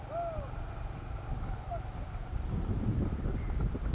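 A bird gives a few short hooting notes, the clearest about half a second in, over a low rumble that grows louder in the second half.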